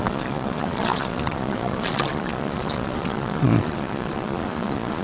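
Steady rushing of shallow river water over gravel, with a few light splashes and clicks in the first half as the landing net is worked off a steelhead in the shallows. A short low vocal sound comes about three and a half seconds in.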